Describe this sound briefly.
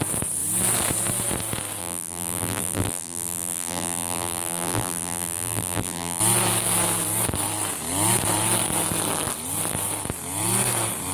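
Backpack brush cutter's small petrol engine running and cutting grass.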